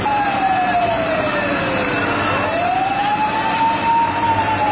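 Fire engine siren wailing: one slow tone that falls, rises and begins to fall again, over a steady noisy background.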